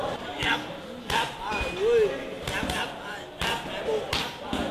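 Sharp, irregular strikes of gloves and kicks landing on pads and heavy bags, coming every half second to a second, with short voiced calls between them.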